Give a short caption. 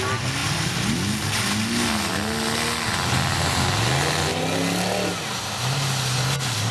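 Off-road 4WD engines revving hard, the pitch climbing and dropping again and again as the vehicles are driven through deep mud.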